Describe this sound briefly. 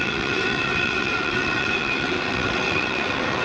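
A long string of narrow-gauge coal hopper wagons rolling past with a steady rumble of wheels on rail. Steady high-pitched wheel squeal rings over it throughout.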